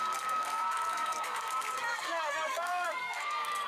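Spectators and players cheering and shouting after a defensive out, many voices overlapping. One voice holds a long high call for about the first two seconds.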